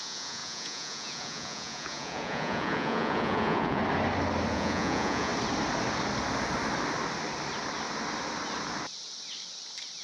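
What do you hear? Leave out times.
A vehicle crossing the bridge.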